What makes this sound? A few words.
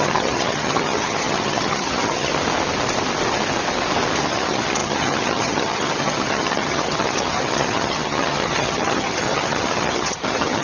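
rain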